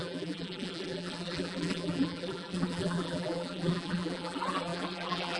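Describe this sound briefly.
Ride-on miniature railway train running along its track: a steady rumble of the wheels on the rails, with irregular small knocks.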